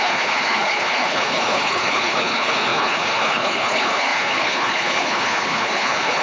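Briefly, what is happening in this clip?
Electric heat gun running steadily, its fan blowing a continuous rush of hot air.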